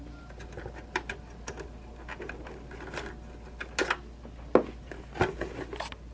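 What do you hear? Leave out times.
Hands handling a plastic wireless access point, its mounting parts and cardboard box: scattered clicks, taps and rustles.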